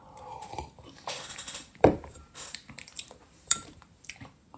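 Drinking from a plastic cup with a short sipping hiss, then a sharp knock about two seconds in, as of the cup or a dish set down, and a lighter click near the end.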